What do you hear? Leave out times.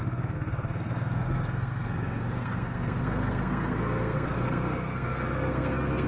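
Motorcycle tricycle engine running steadily while riding, its note and loudness rising gradually as it picks up speed.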